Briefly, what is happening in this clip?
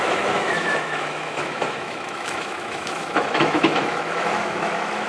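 JCB backhoe loader's diesel engine running under load, its note rising and falling as the machine pushes and scoops soil with its front bucket, with occasional sharp metallic clanks.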